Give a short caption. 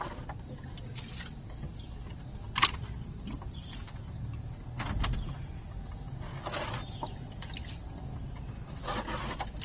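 Rainwater that has leaked into a car being scooped up with a container and tipped out: a series of irregular splashes and pours.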